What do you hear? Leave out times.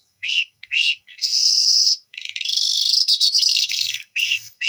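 A lark singing from its cage: a fast string of high, warbled phrases with short breaks between them.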